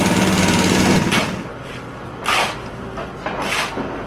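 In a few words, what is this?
pickaxe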